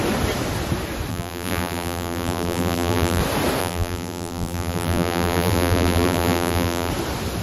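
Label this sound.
ocean surf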